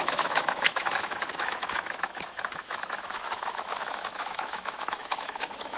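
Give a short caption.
RC model truck's motor and gears running as it climbs, with a rattling hiss from its tyres on ridged concrete.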